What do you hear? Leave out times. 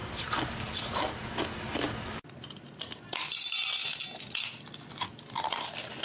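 Hard clear ice being bitten and crunched between teeth, with a long run of sharp, separate cracking crunches.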